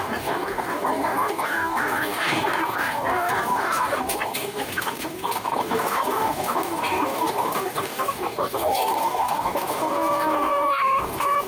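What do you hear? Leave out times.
A flock of Kadaknath chickens clucking and calling, many birds overlapping without a break.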